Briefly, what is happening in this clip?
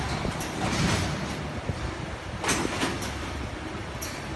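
Cross-feed veneer splicing machine running.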